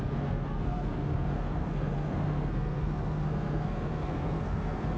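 Mercedes-AMG GT R Roadster's twin-turbo V8 pulling at a steady high speed, mixed with heavy wind rush over the open cockpit and microphone, roof down at around 260 km/h.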